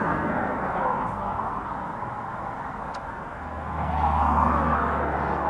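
Airliner jet engines at taxi power: a rushing hiss that swells twice, with a low steady hum coming in about three and a half seconds in.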